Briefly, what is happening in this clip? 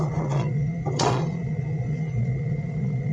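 A steady low hum with faint steady tones underneath, broken by about eight brief scraping and rubbing sounds.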